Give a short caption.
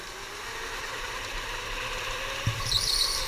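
Electric go-kart heard from on board.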